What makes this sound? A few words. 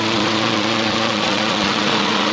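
lawn mower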